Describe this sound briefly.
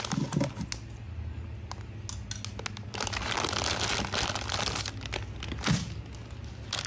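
Crinkly wrapping being handled, rustling and crackling in four long bursts with pauses between.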